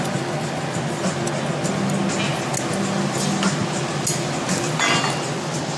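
Glassblowing tools clinking against metal and glass: a few light, sharp clinks, then one louder ringing clink about four and a half seconds in, over a low hum.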